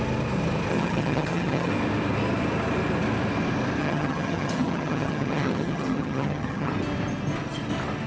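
BR Class 14 diesel-hydraulic locomotive passing close by with a train of coaches, its diesel engine running with a steady drone. From about halfway, the passing coaches' wheels add sharp clicks over the rail joints.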